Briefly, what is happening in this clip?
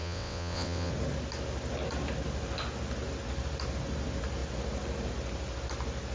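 Computer clicking.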